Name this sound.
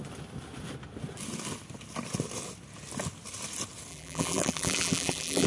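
footsteps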